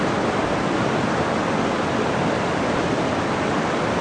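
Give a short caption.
Shallow river babbling over rock ledges and stones: a steady, even rush of water.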